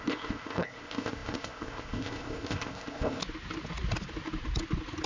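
Small metal clicks and scrapes of a steel snap ring and hooks being worked with pliers, with one sharper click a little under a second in.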